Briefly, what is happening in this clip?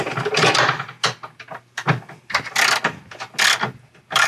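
Half-inch-drive ratchet wrench clicking in short bursts, one per swing of the handle, as it snugs up the hex nuts on the seat mount's brackets.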